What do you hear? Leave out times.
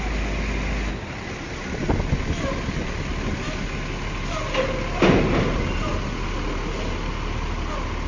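Diesel bus engines running steadily.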